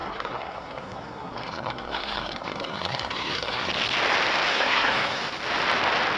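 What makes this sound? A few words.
wind noise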